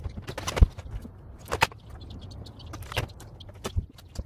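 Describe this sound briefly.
Irregular clicks, knocks and rattles of an electric oven being dismantled by hand: wiring and small metal parts being pulled and handled against the sheet-metal casing.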